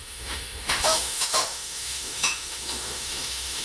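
Pork skin frying in hot oil in a wok, sizzling steadily, with a few short scrapes of a utensil stirring the pieces, about a second in and again before the middle.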